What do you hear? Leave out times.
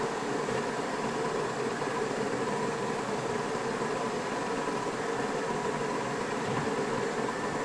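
Metal lathe running steadily with an even mechanical hum and whine.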